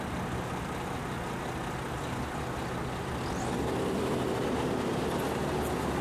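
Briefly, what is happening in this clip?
City street traffic: cars passing on a multi-lane road.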